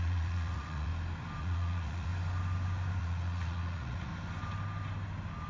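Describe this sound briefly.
Heavy diesel machinery running steadily: a cold milling machine and its support trucks at work on the asphalt.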